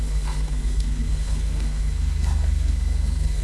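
Steady low electrical hum with a few faint, soft clicks of knitting needles as stitches are worked.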